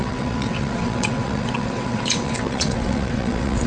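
A person chewing crunchy breaded popcorn shrimp, with a few sharp crunches; the loudest comes a little past the middle.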